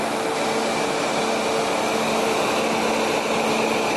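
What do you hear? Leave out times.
Contour electric radiator cooling fans running, a loud steady rush of air with a motor hum, pulling air through a three-row radiator and AC condenser.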